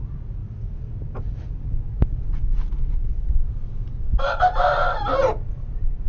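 Rooster crowing once: a short, loud crow lasting about a second, a little past halfway through, over a steady low rumble.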